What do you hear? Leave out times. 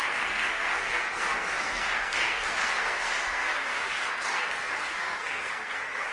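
Audience applauding: after a short quiet.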